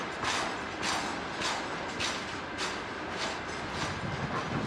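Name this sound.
freight train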